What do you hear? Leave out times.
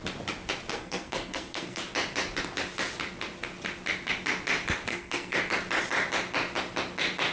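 Hand percussion of a head massage.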